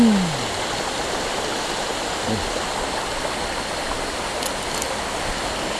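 Shallow river water flowing steadily. Right at the start, a short falling hum from a man's voice, and a few faint clicks a little past the middle.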